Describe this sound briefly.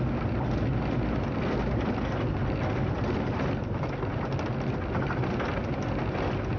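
A vehicle driving on a rough dirt and gravel track, heard from inside the cabin: a steady engine and road noise with constant crunching and rattling from the tyres on the loose surface.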